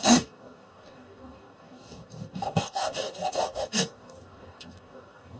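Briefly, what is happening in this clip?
Cleaver slicing raw chicken meat on a wooden chopping board. There are two runs of quick rasping strokes as the blade cuts and scrapes against the board, each ending in a sharper knock, with a short pause between them.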